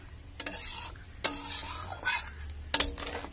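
Metal spatula stirring prawn curry in a metal kadai, scraping the pan about four times, the last stroke the loudest. The thin gravy is simmering.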